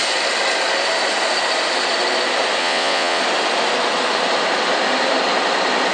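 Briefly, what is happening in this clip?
Scania R500 truck, a V8, driving along heard from inside its cab: a steady running noise of engine and cab.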